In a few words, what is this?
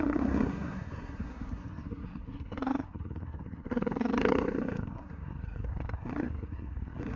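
dirt bike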